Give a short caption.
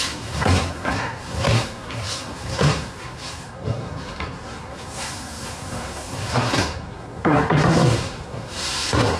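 Long wooden rolling pin, wrapped in a sheet of dough, knocking and thudding on a wooden worktable as the dough is rolled out, in an irregular run of thuds.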